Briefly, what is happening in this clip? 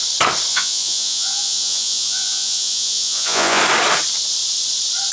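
Hand hammer striking the parts at the neck of a CRT monitor tube, breaking loose the copper yoke and magnet.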